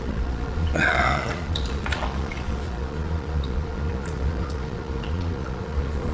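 Steady low shop hum with a faint high steady tone, a brief soft noise about half a second in, and a few light clicks from handling the hydraulic fittings.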